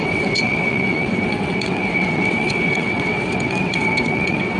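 A screwdriver backs a screw out of a small plastic box, giving scattered small clicks and ticks. A steady high-pitched tone hums in the background.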